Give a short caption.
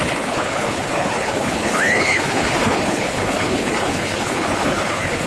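Waves and surf churning in a choppy harbour channel: a steady rushing noise.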